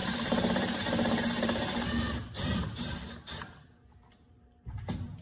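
Milwaukee cordless drill running steadily, backing out the screw of a valve spring compressor to release the valve spring's tension after the keepers are set. It stops after about two and a half seconds, gives a couple of short blips, and a light knock follows near the end.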